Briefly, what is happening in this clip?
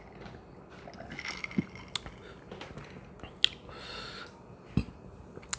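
Drinking from a glass mug of iced drink.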